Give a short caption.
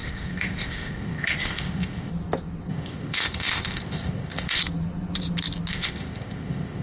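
Small plastic resin beads and charms clicking and ticking one at a time as they are dropped and set into a clear plastic compartment case.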